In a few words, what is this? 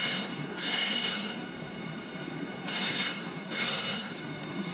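electric motor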